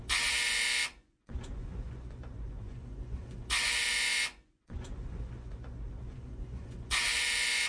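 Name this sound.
tumble dryer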